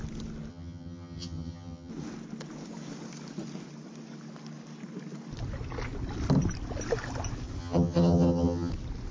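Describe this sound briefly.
Wind on the microphone and water moving around a kayak.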